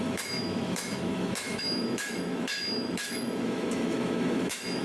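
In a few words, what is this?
forging hammer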